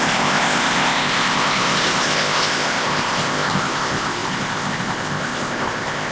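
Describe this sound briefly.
A small mountain stream rushing and splashing over rocks, steady throughout.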